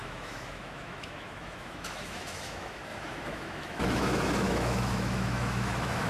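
Street traffic noise, then after a sudden cut about three and a half seconds in, a louder steady low drone from a Scania P280 fire engine's diesel engine running close by.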